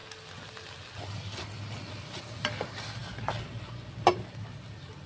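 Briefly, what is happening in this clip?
Spatula scraping and clacking in a frying pan while fried corn kernels are stirred and scooped out into a bowl, over a light sizzle of the hot pan. There are a few sharp clacks.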